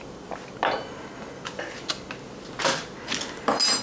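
Scattered light taps and clicks of a thin folding sheet-metal ration stove being handled and set down on a wooden table, with a louder rustling handling noise near the end.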